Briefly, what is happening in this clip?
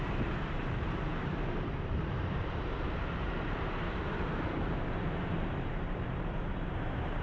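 Steady road traffic noise.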